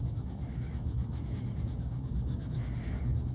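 Black colored pencil shading on paper, quick steady back-and-forth strokes making a dry scratching rub.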